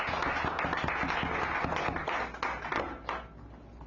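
Audience applauding at the end of a poem. The clapping thins to a few last claps and dies away about three seconds in.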